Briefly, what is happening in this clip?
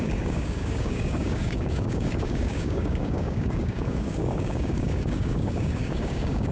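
Steady, loud wind noise on the microphone over the tyre and trail noise of a Commencal Meta TR29 mountain bike riding dirt singletrack.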